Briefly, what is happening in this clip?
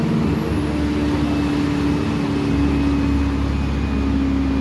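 Alexander Dennis Enviro200 single-deck bus heard from inside the passenger saloon while driving: a steady engine and driveline drone.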